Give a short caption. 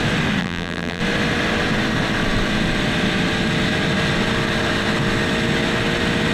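Honda dirt bike's single-cylinder four-stroke engine accelerating hard through the gears. The revs climb and drop back at each upshift.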